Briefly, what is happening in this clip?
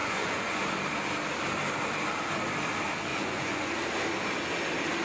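BS-D70 mini copper cable wire granulator running during a test: a loud, steady mechanical din from the crusher, conveyor and air separator as cable is ground into copper and plastic granules.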